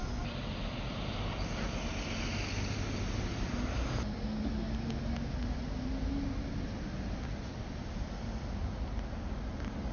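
City street traffic: cars, taxis and buses passing in a steady rumble of engines and tyres, with one engine note rising a little about halfway through.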